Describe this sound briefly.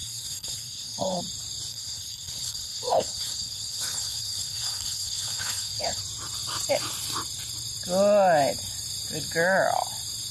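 A steady, high-pitched chorus of insects trilling.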